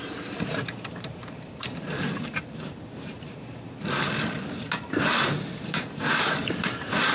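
The carriage mechanism and freshly oiled mainspring drum of a Remington Remie Scout manual typewriter, working as the drum turns: light clicks at first, then from about halfway through, repeated rubbing with a sharp click roughly once a second.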